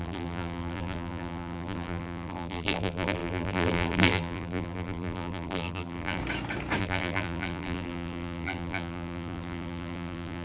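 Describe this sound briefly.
Steady low engine hum throughout, as a heavy wooden lock gate is swung open by hand, with two slow swells of noise as it moves.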